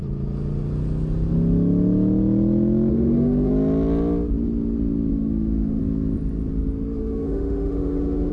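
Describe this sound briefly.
2019 Aprilia Tuono V4 1100 Factory's V4 engine, heard onboard with wind rush.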